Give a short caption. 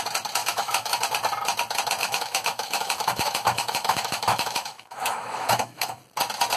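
1962 Olympia Splendid 33 portable typewriter being typed on: fast runs of key and typebar clacks against the platen, broken by short pauses.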